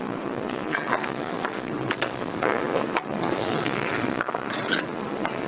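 Irregular sharp clicks and knocks over a steady rolling, clattering noise.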